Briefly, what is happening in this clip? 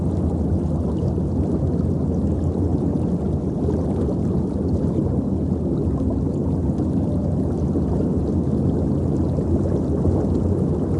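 Steady low underwater ambient noise from the sea around a reef, picked up through an underwater camera housing, with a few faint ticks.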